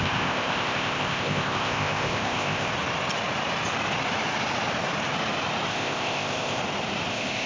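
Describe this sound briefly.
Steady rushing of river rapids, white water tumbling over wide rocky cascades.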